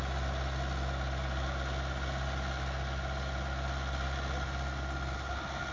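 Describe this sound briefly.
Belarus 510 tractor's four-cylinder diesel engine running steadily under load as it pulls a ridger through tilled soil. The sound slowly grows fainter as the tractor draws away.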